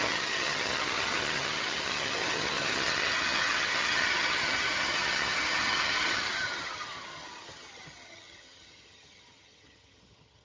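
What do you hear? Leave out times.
Electric air pump of an inflatable hot tub running with a steady rushing hum.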